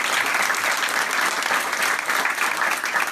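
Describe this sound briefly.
Audience applauding.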